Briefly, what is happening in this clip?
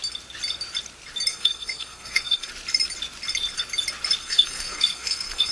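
A small metal bell on a hunting dog's collar tinkling irregularly as the dog works through the scrub, with clear rings at a few fixed high pitches.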